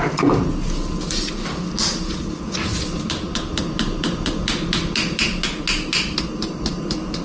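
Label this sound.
pepper grinder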